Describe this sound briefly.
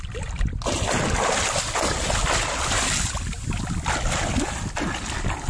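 Water splashing as a swimmer kicks and strokes through shallow sea water.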